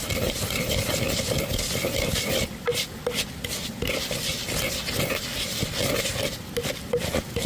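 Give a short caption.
Wooden pestle grinding oily herbs and seeds in a wooden mortar: a wet, rough scraping with frequent sharp knocks.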